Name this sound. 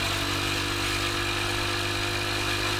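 pocket bike engine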